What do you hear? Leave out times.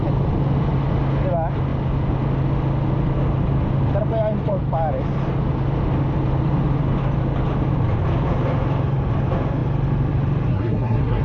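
Small motorcycle's engine running at a steady cruise while riding along a road, with wind and road noise.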